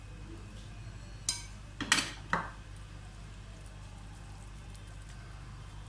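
Hands working spice paste into a raw chicken in a stainless steel bowl, with a quick cluster of three or four sharp clinks against the bowl about one to two seconds in. A steady low hum sits underneath.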